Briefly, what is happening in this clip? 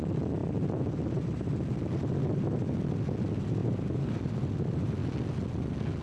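Steady, loud low engine drone mixed with wind rushing over the microphone.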